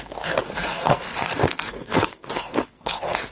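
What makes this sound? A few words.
shaved ice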